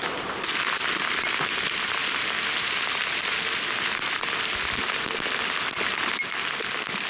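Footsteps through dry grass and forest undergrowth: a steady rustling hiss with many small, irregular crackles and snaps of stems and twigs underfoot.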